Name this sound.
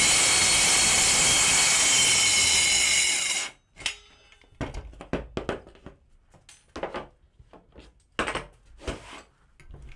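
circular saw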